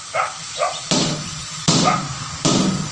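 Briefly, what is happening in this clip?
Hammer blows on the bead and steel rim of a 10.00 R 20 truck tyre being fitted.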